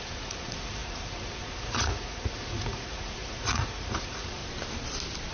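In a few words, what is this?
slime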